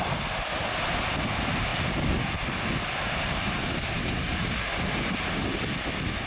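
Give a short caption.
Wind gusting on the microphone in irregular low rumbles, over a steady wash of ocean surf.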